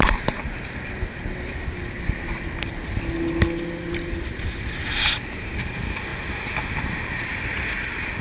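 Steady outdoor rumble of wind on a GoPro's microphone, with a couple of loud knocks at the very start and a few faint clicks after.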